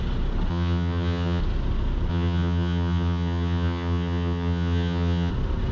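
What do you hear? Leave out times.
In-cabin sound of a 2003 Audi S6 Avant's 4.2-litre V8 at high Autobahn speed, around 220 km/h, with steady wind and tyre noise.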